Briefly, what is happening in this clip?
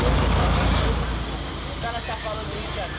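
Street ambience.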